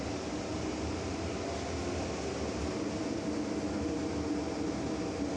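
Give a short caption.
Inside an MTR M-Train subway car.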